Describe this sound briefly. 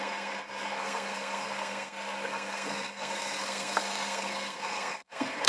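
Moringa drumstick pods frying in a spice paste in a pan, stirred with a spatula that scrapes and rubs against the pan, over a steady low hum.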